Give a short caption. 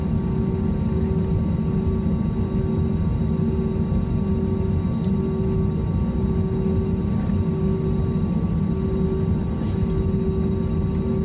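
Inside the cabin of an Airbus A321 taxiing: the jet engines and airframe give a steady rumble with a constant whine on top.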